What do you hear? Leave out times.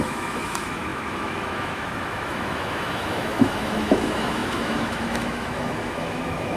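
Z2N double-deck electric commuter trains running through a station: the traction motors whine in steady and slowly gliding tones over the rumble of wheels on rail.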